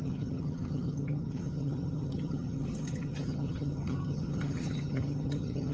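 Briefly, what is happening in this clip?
A steady low hum with scattered small clicks and mouth sounds of someone eating a chunk of hard chili lollipop candy.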